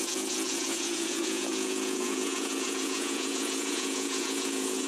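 Suzuki GSX-R750 SRAD fuel-injected inline-four motorcycle engine idling steadily on its first start-up after a project rebuild.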